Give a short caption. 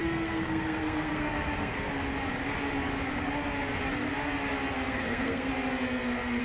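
Kawasaki ZX-6R inline-four engine heard onboard.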